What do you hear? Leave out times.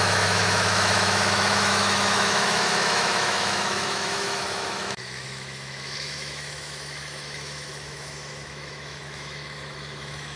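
Tractor diesel engines running while towing mud-stuck vehicles.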